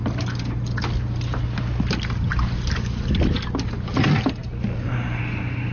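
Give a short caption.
Clicks and knocks of a herring jig rig and line being handled on a wooden dock.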